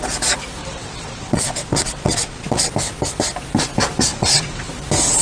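Chalk writing on a chalkboard: a string of short, faint taps and scratches as characters and a circular arrow are drawn, coming quickly through the middle.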